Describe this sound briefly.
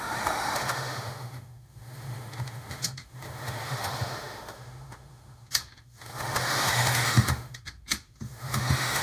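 HO-scale model electric locomotive chassis running on track: its motor and gears whir, swelling and fading as it passes close and moves away, with a few sharp clicks.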